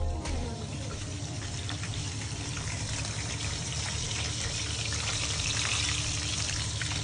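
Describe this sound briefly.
Fish steaks frying in hot oil in a pan: a steady sizzle full of small crackles and spits.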